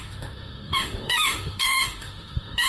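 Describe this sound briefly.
A dog biting and squeezing a blue squeaky toy, making short, sharp squeaks in irregular bunches of one to three, over a dozen in all.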